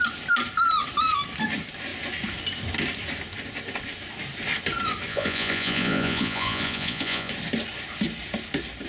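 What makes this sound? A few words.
puppy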